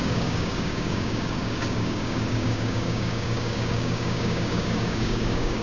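Steady low mechanical drone with a constant hiss over it, even and unbroken, with one faint tick about two seconds in.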